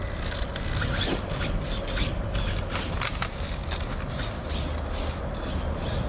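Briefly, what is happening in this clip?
Axial Ryft RC rock bouncer running on a 3S battery with its stock motor and ESC, its motor and drivetrain going steadily.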